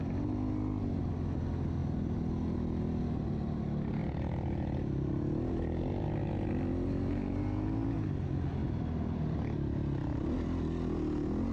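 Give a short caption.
Yamaha YFZ450 quad's single-cylinder four-stroke engine being ridden hard, its pitch climbing and dropping again and again as the throttle is worked and gears change.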